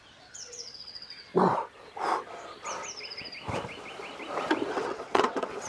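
Songbirds singing: a short high trill sliding down, heard three times, and a fast run of even notes about two and a half seconds in. Between them come short rustles and knocks as a rain jacket and weigh sling are handled during the weighing.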